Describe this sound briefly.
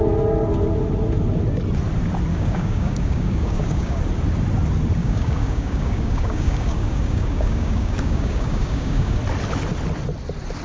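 Wind buffeting the microphone and river water rushing and splashing as a kayak runs through choppy riffles.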